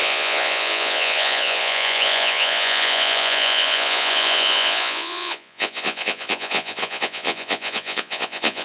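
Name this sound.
power drill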